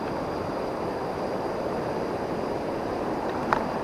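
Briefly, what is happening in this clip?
Swollen, fast-flowing river after heavy rain, rushing steadily.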